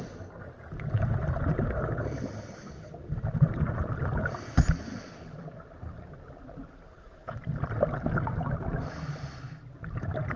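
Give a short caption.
Scuba diver breathing through a regulator underwater.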